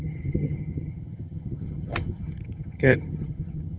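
A golf driver swung once at speed, heard as a single short, sharp sound about two seconds in.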